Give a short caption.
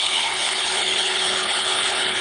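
Handheld power saw cutting through a pressure-treated board for stair stringers.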